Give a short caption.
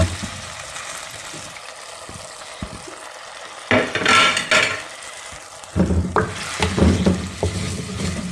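Masala sizzling in hot oil in a clay handi as chopped tomatoes go in.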